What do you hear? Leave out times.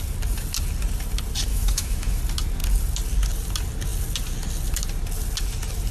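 Low steady rumble of a slowly driven car.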